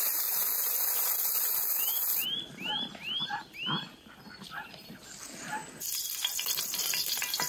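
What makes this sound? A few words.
frying pan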